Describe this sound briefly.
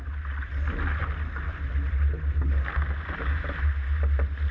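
Wind buffeting the microphone of an action camera mounted on a Dart catamaran's hull, over water rushing and hissing past the hull as the boat sails fast through spray.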